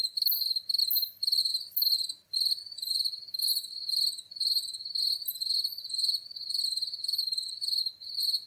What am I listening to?
Soundscapes > Nature
Night Crickets 02
Crickets at night in the garden. You can combine 734665 - Lighting a candle + 734627 - Dried branches + 734628 - Wood logs + this one, and you will have a very nice camp fire. * No background noise. * No reverb nor echo. * Clean sound, close range. Recorded with Iphone or Thomann micro t.bone SC 420.
outdoors, stars, evening, tent, ambience, ambient, cowboy, firecamp, insects, camp, cricket, nature, windy, field, field-recording, slumber, sleep, garden, nocturnal, wind, long, crickets, spring, camping, summer, night, campsite, ambiance